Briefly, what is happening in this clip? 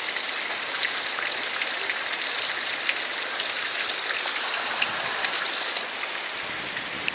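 Stream water rushing and splashing over rock ledges, a steady hiss.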